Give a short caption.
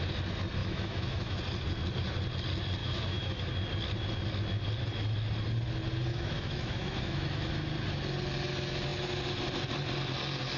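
John Deere hot farm pulling tractor's engine running flat out as it drags a weight-transfer sled down the track.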